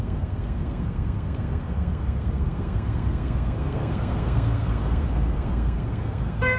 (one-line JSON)
{"title": "Ln., Yongheng Rd., Yonghe Dist. - Sell ice cream", "date": "2011-06-08 19:08:00", "description": "Sell ice cream\nZoom H4n+ Rode NT4", "latitude": "25.00", "longitude": "121.52", "altitude": "20", "timezone": "Asia/Taipei"}